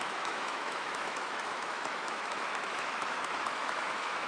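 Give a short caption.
Audience applauding.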